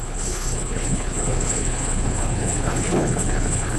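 Steady low hum under an even background hiss, with a faint high-pitched whine throughout; only a brief soft sound about three seconds in breaks it.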